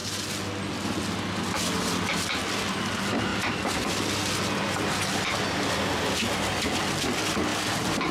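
Crinkle-cut knife chopping and cutting green fruit on a wooden chopping board: a quick run of knocks at the start, then scattered single cuts and scrapes as the fruit is peeled and sliced. A steady low hum runs underneath.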